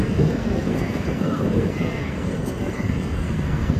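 Steady low rumble of outdoor harbour noise, with a few faint, brief higher chirps.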